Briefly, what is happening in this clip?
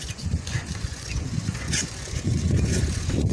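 Wind buffeting the microphone of a camera carried on a moving bicycle.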